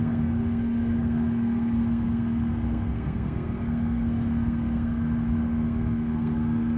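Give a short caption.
Rolls-Royce Trent XWB engines of an Airbus A350-900 at takeoff thrust, heard inside the cabin over the wing: a loud, steady drone with a constant hum over the rumble of the takeoff roll.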